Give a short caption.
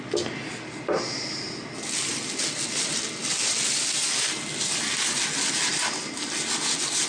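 Hands rubbing decoupage paper flat onto a wooden bunny cutout.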